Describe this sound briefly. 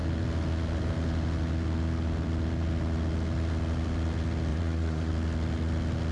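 Cessna 172's piston engine and propeller running steadily in flight: a constant drone with no change in pitch.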